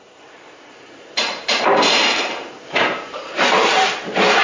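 A kitchen wall cupboard door is opened about one and a half seconds in. Then stacked metal baking tins knock and scrape together as they are pulled off the shelf.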